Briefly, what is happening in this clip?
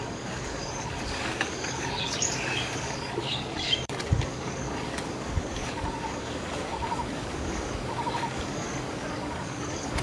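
Wild outdoor ambience: short trilled chirps recurring again and again at two pitches, one high and one lower, over a steady background hiss, with a few sharp snaps and rustles of vegetation being handled.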